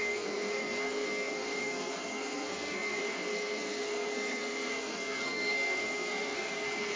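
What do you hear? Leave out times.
Hoover SteamVac Dual V carpet cleaner running steadily, its suction motor pulling cleaning solution back out of the rug. A steady high whine sits over the rush of air.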